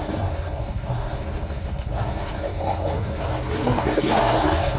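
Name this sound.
cast net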